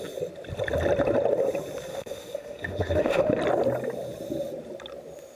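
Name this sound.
scuba regulator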